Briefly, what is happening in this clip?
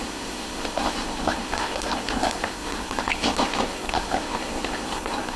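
A litter of young Weimaraner puppies suckling at their mother, a busy stream of small wet smacks and irregular clicks from many mouths at once.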